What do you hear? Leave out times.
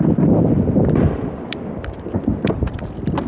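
Firecrackers and fireworks going off in a rapid, irregular string of sharp cracks over a rumbling crackle.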